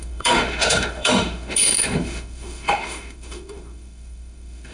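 Ratchet wrench tightening a heavy-duty mounting bolt: several short bursts of clicking and metal clinks, unevenly spaced, with the last one near the end.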